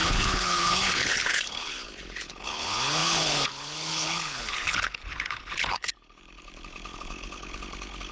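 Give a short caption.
Small top-handle chainsaw revving up and down in about ten short bursts as it cuts branches off a spruce trunk.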